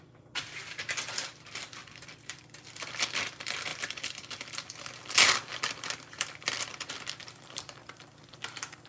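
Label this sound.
simmering sauce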